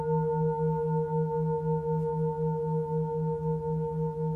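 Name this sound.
singing bowl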